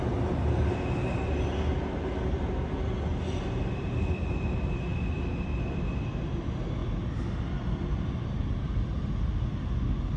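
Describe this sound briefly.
R142 subway train running out of the station.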